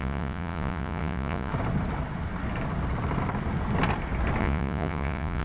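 Vehicle driving on a gravel road: steady tyre and road rumble with gravel crackling under the wheels, briefly louder about four seconds in.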